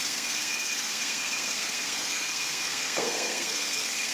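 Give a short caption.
Seafood high-pressure-processing line machinery running with a loud, steady hiss and a constant high-pitched whine.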